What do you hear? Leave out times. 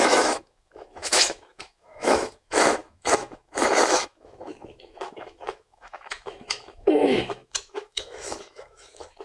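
Close-miked chewing of thick hand-cut noodles, with many quick wet mouth smacks.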